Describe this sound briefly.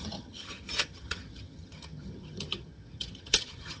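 Paper being handled and pressed down while gluing: faint, scattered rustles and small taps.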